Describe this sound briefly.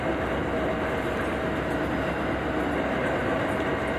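Ballast train's wagons rolling past on the rails, a steady noise of wheels on track.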